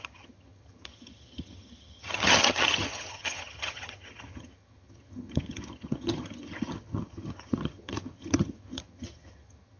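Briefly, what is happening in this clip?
Dry leaves crunching and rustling as a dog moves about in the leaf litter close to the microphone, with scattered small cracks and clicks.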